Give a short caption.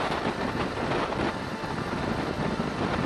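Wind rushing over the microphone of a moving motorcycle, with the bike running underneath.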